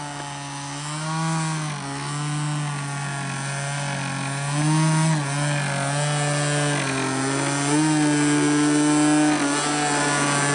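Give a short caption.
Propeller and motor of a 3D aerobatic RC model plane running at high throttle, a loud buzzing drone whose pitch rises and falls as the throttle is worked.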